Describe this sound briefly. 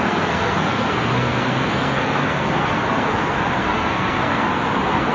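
Steady road traffic: cars, taxis and buses passing along a busy multi-lane city road, with a low engine hum under the tyre noise.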